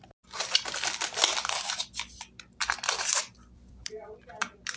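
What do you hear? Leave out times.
A small paperboard box being torn open by hand, in a series of short ripping and crunching bursts with pauses between them.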